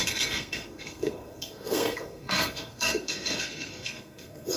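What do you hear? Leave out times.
Close-up eating sounds: irregular soft clicks and smacks from chewing and from fingers squishing rice and fish curry on a stainless steel plate.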